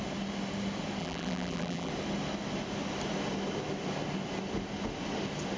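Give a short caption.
W7 series Shinkansen departing the station and accelerating past: a steady low hum over rolling noise, growing louder as the carriages draw alongside.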